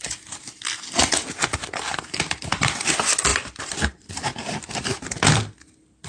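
Wax-paper wrapper of a sealed baseball card pack being torn open and crinkled: a dense run of crackling paper rustles for several seconds, stopping shortly before the end.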